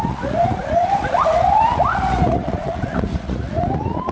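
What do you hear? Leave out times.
Road traffic noise.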